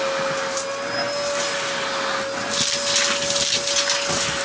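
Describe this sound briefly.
Stick vacuum cleaner running with a steady motor whine while sucking debris off a shag rug, with frequent bursts of crackling and rattling as bits of the mess are pulled up into it.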